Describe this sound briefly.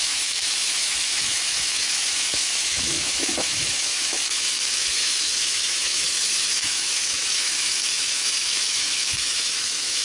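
Chicken thigh strips and pork shoulder slices sizzling steadily in hot olive oil in a cast-iron grill pan on high heat. A few light clicks of a fork and tongs against the pan as the pieces are turned.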